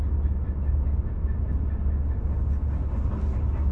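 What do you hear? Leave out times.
Steady low rumble with an even hiss over it, unchanging throughout.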